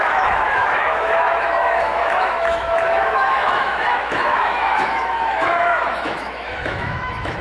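Indoor basketball game sound: crowd chatter in a large gym, with sneakers squeaking on the hardwood court and a basketball dribbling.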